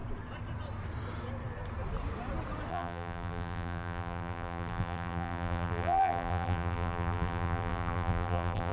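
Footballers' shouts and calls on the pitch over steady background noise, with one louder shout about six seconds in.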